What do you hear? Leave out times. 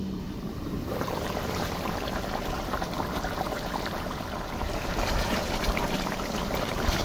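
Chicken curry gravy bubbling and sizzling in an open metal wok.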